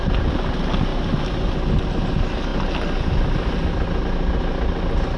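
Steady low engine rumble of a moving vehicle, with wind noise over it.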